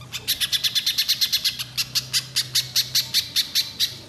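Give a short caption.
Little spiderhunter singing.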